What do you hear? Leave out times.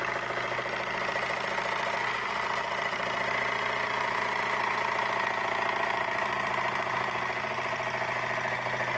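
Homemade tin-can Stirling engine, heated by an alcohol lamp, running fast and steady with an even mechanical hum. It is at top speed, which the builder puts above 2000 RPM.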